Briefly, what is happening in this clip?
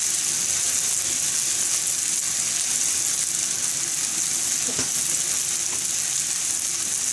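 Fried rice sizzling steadily in a frying pan on a gas stove, with a few faint knocks now and then.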